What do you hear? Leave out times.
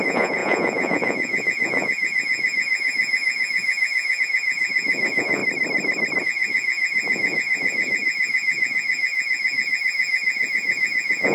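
A steady high-pitched tone pulsing rapidly, alarm-like.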